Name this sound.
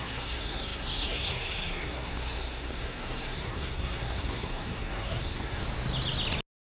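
insects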